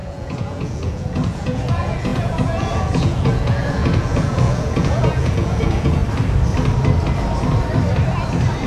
amostra gravada para video/projeção(ECCO/UFMT)
localizada no coreto da Praça Ipiranga
Centro, Cuiabá/MT - BRASIL
obs.: difusão de músicas e anúncios comerciais das lojas no entorno da praça